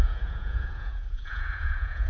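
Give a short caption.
Wind buffeting the microphone of a camera on a moving dog sled, over the steady hissing scrape of the sled's runners sliding across snow and glare ice.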